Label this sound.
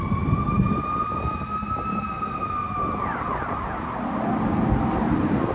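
siren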